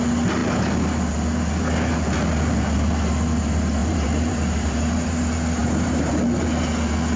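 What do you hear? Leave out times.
Diesel engines of dump trucks and hydraulic excavators running steadily, a continuous low drone.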